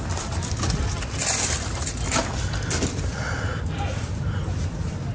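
Steady low background rumble with a few faint clicks and knocks.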